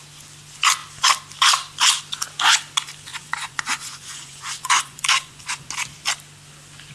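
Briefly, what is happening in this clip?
A teaspoon scraping and scooping wet cement mix, knocking against a plastic tub and a cut aluminium beer can as the cement is packed against the can's inside walls.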